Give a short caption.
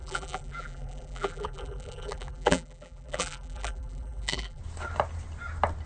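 Flathead screwdriver prying and bending open the aluminum tabs on a VW Mk4 GTI's removed shift box: scattered metal clicks, clinks and scrapes.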